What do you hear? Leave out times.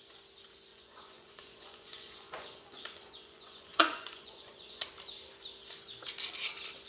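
Gloved hands working inside a metal plug-in circuit breaker panel.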